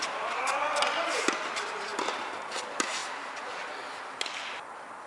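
Tennis balls struck and bouncing on an indoor hard court: a few sharp knocks at irregular intervals, with players' voices in the hall early on.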